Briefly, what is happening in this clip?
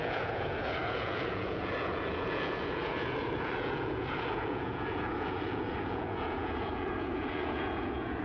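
Jet airliner engines passing close.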